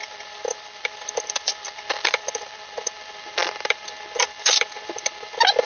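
Knife cutting a fish fillet into chunks on a plastic cutting board: scattered light clicks and taps of the blade meeting the board, with a few louder taps and a quick cluster near the end.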